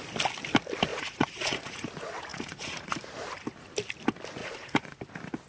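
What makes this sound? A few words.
boat on water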